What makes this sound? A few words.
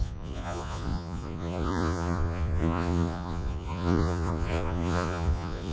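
kayak paddle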